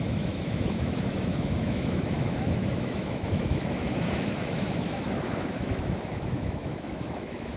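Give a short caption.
Atlantic waves breaking and washing over a flat rocky shore.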